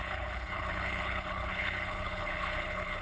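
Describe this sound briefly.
31 hp Mud Buddy Hyperdrive surface-drive mud motor running steadily at cruising speed, heard from on board, with water rushing along the hull.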